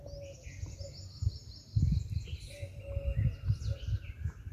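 Muffled, irregular low thumps and scuffs of a Gir cow's muzzle working in loose dry soil close to the microphone, louder from about two seconds in. The cow is eating earth, which the vet presents as a sequel of anaplasmosis. Birds chirp in the background.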